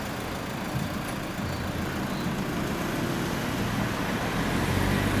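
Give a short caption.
A motor vehicle passing by.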